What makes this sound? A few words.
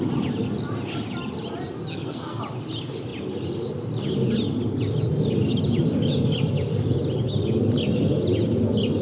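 jet airliner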